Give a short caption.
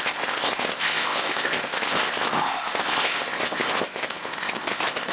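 Steady rain falling on a tent and on wet gravel and puddles, a dense patter of countless drops.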